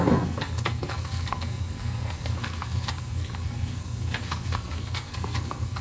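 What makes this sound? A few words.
bedding rustle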